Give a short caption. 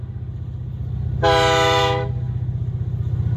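RCP&E diesel freight locomotives approach with a steady low engine rumble.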